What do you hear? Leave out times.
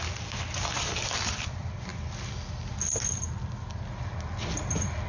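A cat high on catnip rolling and pawing on a rug, its claws and body making irregular scratching and crinkling sounds.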